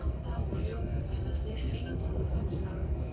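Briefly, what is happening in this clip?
Steady low running rumble inside the cabin of an Odakyu 60000-series MSE Romancecar electric train under way, with faint voices mid-way.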